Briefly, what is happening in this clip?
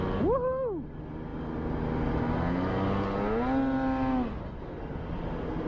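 Polaris SKS 146 snowmobile engine running under way, its pitch rising and falling with the throttle.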